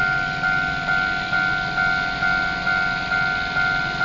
Ln., Dahu Rd., Yingge Dist. - the train runs through
the train runs through, traffic sound, Railroad Crossing
Yingge District, New Taipei City, Taiwan